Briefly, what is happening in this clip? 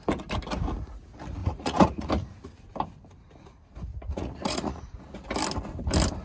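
Socket ratchet clicking in quick runs as shock tower bolts are backed off, the bolts coming loose easily.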